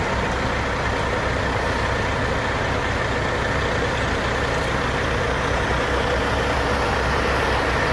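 Heavy diesel truck engine running steadily at low speed, with a faint whine over the engine's rumble.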